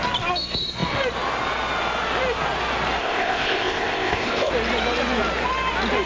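Basketball arena game sound: a steady crowd din of many voices, with a ball dribbling on the hardwood court and sneakers squeaking.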